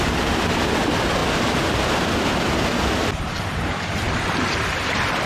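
Waterfall rushing with a steady, even noise of falling water. About three seconds in it turns quieter and duller.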